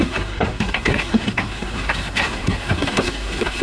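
A cleaning pad wiping the plastic walls and door shelves inside an empty fridge: a string of brief, irregular rubs and light taps.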